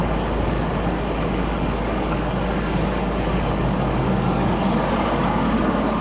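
Steady noise of rain and floodwater running across a road, with a car engine running underneath.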